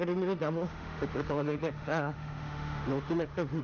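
A man talking over the steady low running of a Bajaj Pulsar NS200's single-cylinder engine at low speed.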